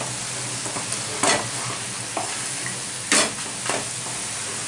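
A spatula stirring and scraping a moist ash gourd, chickpea and grated coconut curry around a nonstick kadai over the flame, with a steady sizzle underneath. A few sharper scrapes against the pan stand out.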